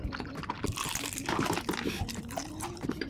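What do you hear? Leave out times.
A person biting into and chewing crispy fried chicken, with dense, irregular crunches and a few louder bites standing out.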